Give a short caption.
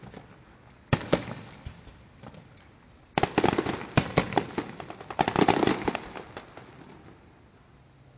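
Aerial fireworks display.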